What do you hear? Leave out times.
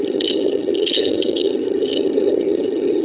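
Homemade deep-fried potato chips crunching and crackling as they are crushed and broken in a hand: a string of sharp crunches.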